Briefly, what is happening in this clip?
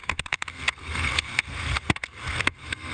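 Dirt bike engine revving up and falling back under the rider's throttle, heard from a camera mounted on the bike, with wind noise.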